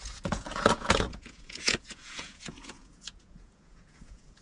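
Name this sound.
duct tape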